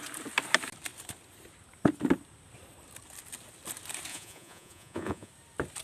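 Cucumber vines being handled while cucumbers are picked by hand: leaves rustling, with a few short, sharp snaps and knocks, the loudest about two seconds in and more near the end.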